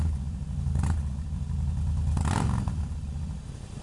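Harley-Davidson Fat Boy's V-twin engine running through an exhaust fitted with a variable damper, revved in three short throttle blips, the loudest about two and a half seconds in.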